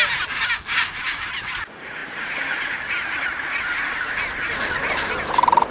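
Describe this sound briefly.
Dense chorus of a bird colony, many birds calling over one another.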